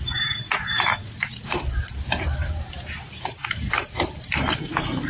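A spoon stirring ginger and green chillies frying in a pot, with irregular clicks of the spoon against the pot over a faint sizzle.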